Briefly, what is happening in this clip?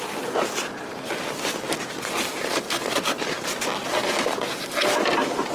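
Gloved hands pulling and rummaging at old material around a car's firewall: scattered rustles, crackles and scrapes.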